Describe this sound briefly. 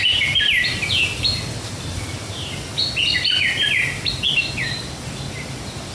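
Songbirds chirping in the trees.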